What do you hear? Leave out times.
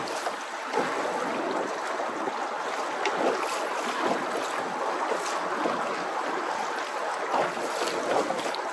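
Choppy water slapping and splashing against the hull of a small mini pontoon boat (Pond Prowler 10) under way, with wind on the microphone. It goes irregularly.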